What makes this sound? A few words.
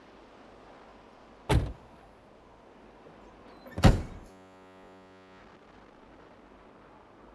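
car door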